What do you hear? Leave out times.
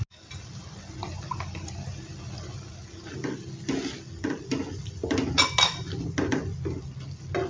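A metal spatula clinking and scraping against a wok in quick irregular strokes as a stir-fry is stirred in its thickening sauce, over a steady low hum.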